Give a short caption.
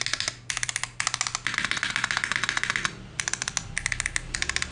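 Typing on a TX60 v1 mechanical keyboard with lubed Zealios v1 tactile switches in a sandwich-mounted brass plate, under GMK keycaps.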